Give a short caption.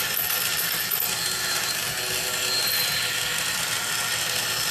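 Nomura Charley Weaver Bartender battery-operated tin toy running: its small electric motor and gears whir steadily.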